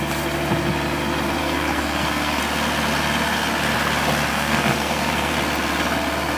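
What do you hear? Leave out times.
Small excavator's engine running steadily at a constant speed.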